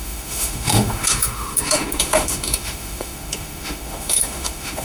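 Screwdriver tightening the two screws that hold a sewing machine's shuttle race: irregular small metallic clicks and taps of the tip on the screw heads and steel, thickest in the first three seconds, with one more about four seconds in.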